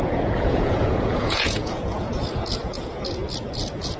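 Fly reel's click pawl ticking in short quick runs as line is reeled in on a hooked fish, over a steady low rush; a single sharp noise about one and a half seconds in.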